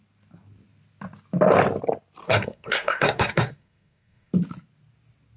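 Kitchen handling noises: a loud thunk about one and a half seconds in, then a quick run of about six or seven sharp knocks and clatters as diced cucumber is tipped from a plastic container into a large plastic mixing bowl, and one more light knock near the end.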